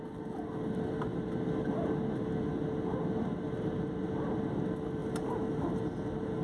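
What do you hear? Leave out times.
Jet airliner's engines and cabin noise heard from inside the cabin while the plane taxis: a steady drone with a held steady tone.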